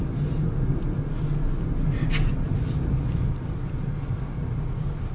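Car road and engine noise heard inside the cabin while driving: a steady low rumble, with a brief click about two seconds in.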